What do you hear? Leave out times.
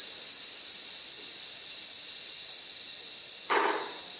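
A long, steady "sssss" hiss breathed out through the teeth.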